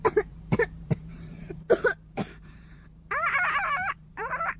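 Vocal imitation of a dolphin with a broken voice: a few short coughing, croaking sounds, then wobbling, warbling squeaks from about three seconds in.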